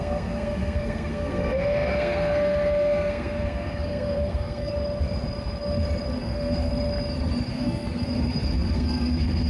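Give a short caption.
FS E403 electric locomotive hauling a train of sleeper coaches past at speed.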